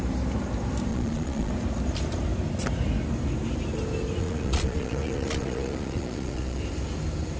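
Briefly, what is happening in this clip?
Steady low rumble of road traffic on a city street.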